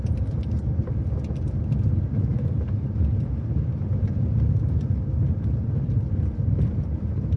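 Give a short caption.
Inside a car driving slowly over a rough, muddy dirt road: a steady low rumble of engine and tyres, with occasional faint light rattles.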